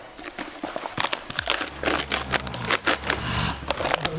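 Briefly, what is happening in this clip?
Peel ply being pulled off a cured carbon and aramid fiber layup: a rapid, irregular run of crackling, tearing snaps as the fabric releases from the hardened resin.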